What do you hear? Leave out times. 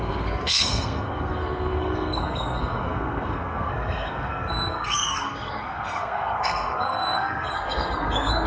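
Emergency vehicle siren in a slow wail.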